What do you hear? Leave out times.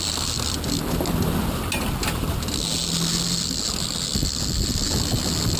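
Boat engine running steadily at trolling speed, under a hiss of the wake.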